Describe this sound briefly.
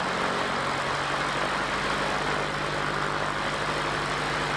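Piston engine and propeller of a Cub light aircraft running steadily at low power on the ground, a low even engine note under a constant rush of air.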